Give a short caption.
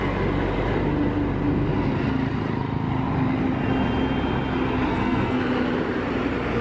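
Mixed road traffic of buses, cars and auto-rickshaws driving past with their engines running.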